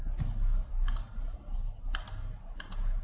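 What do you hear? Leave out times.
Typing on a computer keyboard and clicking a mouse.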